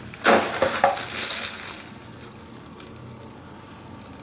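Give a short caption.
An 18-inch khukuri chopping through a plastic 2.5-gallon water jug in one stroke.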